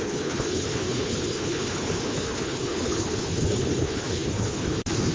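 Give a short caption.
A tall waterfall plunging into its plunge pool: a loud, steady rush of falling water, heaviest in the low end.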